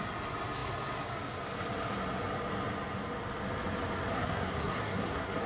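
Steady sizzling of potato vadas deep-frying in a large kadhai of hot oil, over a constant low rumble.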